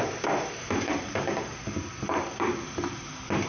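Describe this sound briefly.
Metal spoon knocking and scraping against a plate and the rim of a cooking pot as grated carrot is pushed off the plate into the pot.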